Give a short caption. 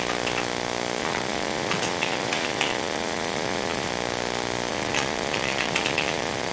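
Computer keyboard keys clicking in short runs as lines of assembly code are typed in, over a steady electrical buzz.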